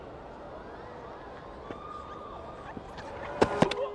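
Steady ambience of a cricket ground, then two sharp thuds near the end, a fraction of a second apart: a fast bowler's spiked back and front foot landing at the crease in his delivery stride.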